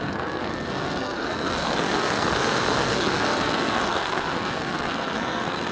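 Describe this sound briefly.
AXN Floater Jet's electric pusher motor whining.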